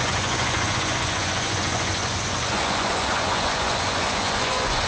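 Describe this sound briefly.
Heavy rain pouring onto a flooded street, a steady hiss, with a low rumble of traffic driving through the standing water underneath.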